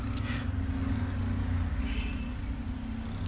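A steady low engine drone from a motor running nearby, with no change in pitch across the pause.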